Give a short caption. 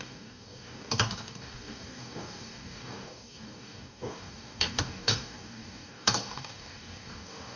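Metal spoon and mesh strainer clinking against a glass mixing bowl and a stainless steel pot.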